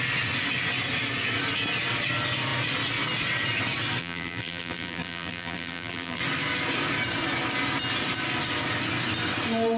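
Many large cowbells on a passing herd of cows clanging together in a continuous, dense jangle. Near the end a loud brass instrument begins a held note.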